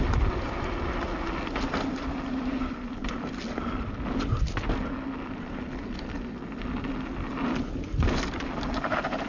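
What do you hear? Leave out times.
A mountain bike rolling down a dirt singletrack: wind buffeting the microphone, tyre noise on loose dirt, and scattered knocks and rattles from the bike over bumps.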